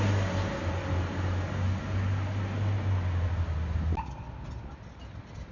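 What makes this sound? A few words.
fire truck siren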